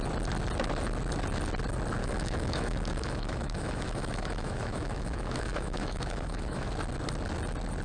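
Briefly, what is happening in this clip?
Road noise of a car driving on a gravel road, heard from inside the car: a steady loud rumble of tyres on loose gravel, with many small irregular clicks and rattles throughout.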